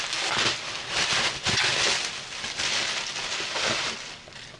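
Plastic bubble wrap crinkling and rustling as hands pull it apart to unwrap a package, in irregular bursts that die away near the end.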